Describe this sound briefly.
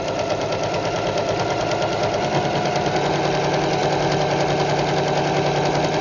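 Electric sewing machine running steadily, sewing a straight-stitch seam through several layers of stiff fabric, its needle going up and down in a fast, even rhythm.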